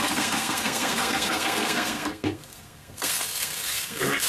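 Rustling and rubbing of a gloved hand working an oily rag and a tin of Danish oil, with a sharp click about two and a half seconds in, then a short lull before the rubbing resumes.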